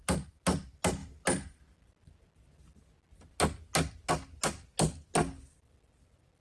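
A hand tool striking wood: ten sharp blows in two runs, four and then six, about three a second.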